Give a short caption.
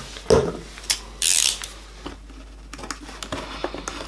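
A cardboard box being slit open along its sealed edge with a blade: scraping and cutting through cardboard and tape, with rubbing, clicks and knocks as the box is handled.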